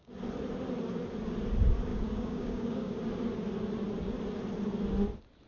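Many honey bees buzzing in a steady, dense hum that starts just after the beginning and cuts off abruptly about five seconds in, with a brief low thump about two seconds in.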